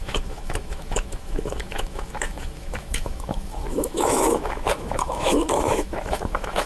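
Close-up eating sounds of crunchy napa cabbage kimchi being bitten and chewed: many short, crisp crunches. Two longer, louder wet slurps come about three and a half and five and a half seconds in.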